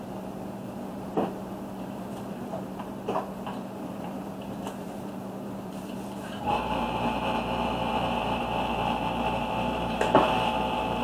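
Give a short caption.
A few faint handling clicks.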